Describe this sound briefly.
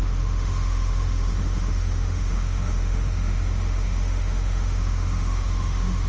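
2011 Corvette ZR1's supercharged 376-cubic-inch LS9 V8 idling steadily, with a deep, low sound.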